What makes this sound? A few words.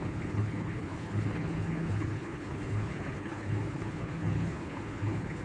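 machine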